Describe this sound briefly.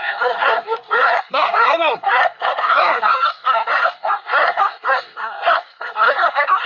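A pack of hunting dogs barking and yelping rapidly and without pause, several dogs overlapping, as they hold a cornered wild boar at bay.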